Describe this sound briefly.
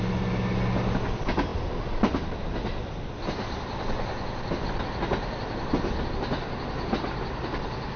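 Inside a KiHa 40 diesel railcar under way: the diesel engine's steady drone over continuous wheel and rail running noise with clickety-clack.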